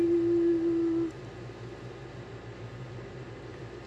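A woman's voice holding one long sung note that ends about a second in, followed by a steady low hum.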